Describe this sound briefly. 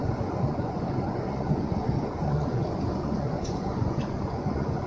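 Steady cabin roar of a Boeing 777-300ER in flight: a deep, even rumble of engine and airflow noise, with a few faint clicks.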